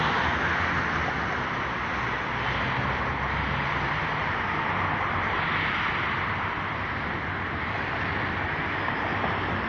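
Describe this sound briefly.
Steady road traffic noise from cars passing on a city road.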